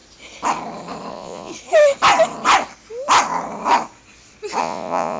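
Angry dog under the blankets barking and snarling in a string of sharp bursts, defensive at being bothered.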